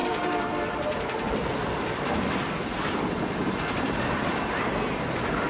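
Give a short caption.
Canadian Pacific Holiday Train boxcars rolling slowly past on the rails, a steady rumble of steel wheels with clickety-clack over the rail joints.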